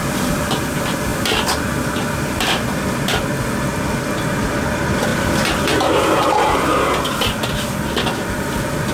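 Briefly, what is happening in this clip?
Chicken pieces sizzling in a carbon-steel wok over a wok burner's steady rush, while a metal ladle stirs them, clinking and scraping against the wok.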